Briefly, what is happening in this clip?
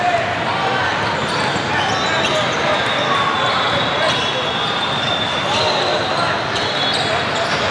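Basketballs bouncing on a hardwood court and occasional short sneaker squeaks under a steady din of many voices in a large, crowded hall.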